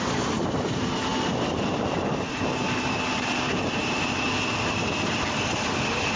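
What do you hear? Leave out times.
John Deere combine harvester running while harvesting corn.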